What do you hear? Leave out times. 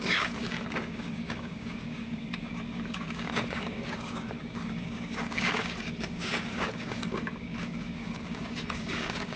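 Paper pages of a CD lyric booklet rustling as they are handled and turned, with a few soft clicks and taps.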